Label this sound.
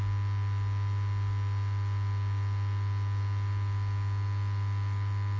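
electrical hum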